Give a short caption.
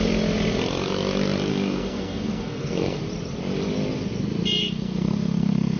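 Road traffic: vehicle engines running steadily.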